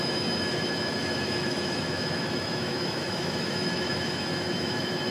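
Steady drone of a towboat's diesel engines and machinery, with several faint steady whining tones over an even rumble.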